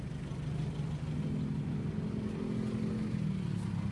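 Light pickup truck engine running close by, revving up about one and a half seconds in and easing back down near the end.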